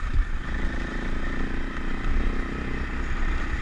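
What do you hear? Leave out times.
Trail bike engine running while riding a rough dirt track, its pitch rising and falling with the throttle several times, over a steady heavy low rumble.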